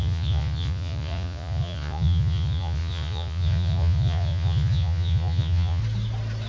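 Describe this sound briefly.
Birds calling in the background: wavering low calls and many quick, high, falling chirps, over a loud, uneven low rumble.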